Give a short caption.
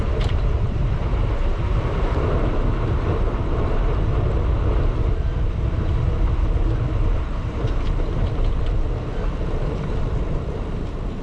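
Steady low rumble of wind buffeting the microphone on a moving bicycle.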